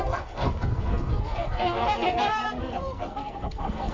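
A mixed flock of trumpeter swans and Canada geese honking, many calls overlapping at once.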